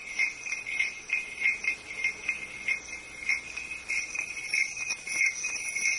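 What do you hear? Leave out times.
Small metal bells shaken continuously.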